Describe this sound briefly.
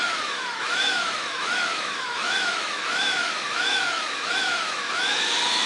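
Ninja Mega Kitchen System's 1500-watt motor driving the 4-blade assembly through frozen mango chunks in the food-processor bowl.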